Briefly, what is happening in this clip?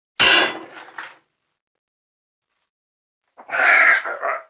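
Steel keel bolt rods being handled and knocked.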